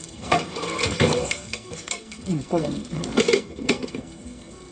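Floured fish sizzling in a frying pan, with a cooking utensil clinking and scraping against the pan several times.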